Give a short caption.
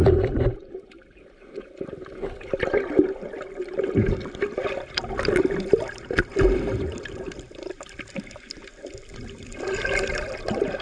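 Sea water gurgling and sloshing in irregular surges and splashes, over a steady low hum.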